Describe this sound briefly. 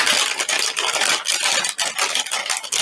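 MRE plastic and foil pouches being handled and crinkled.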